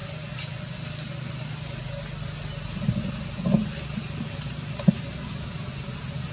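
A steady low engine hum, like a motor vehicle idling, with three short knocks between about three and five seconds in, the last one the sharpest.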